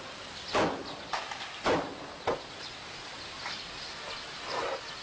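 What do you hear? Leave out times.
Hand striking a stack of clay bricks in iron-palm training.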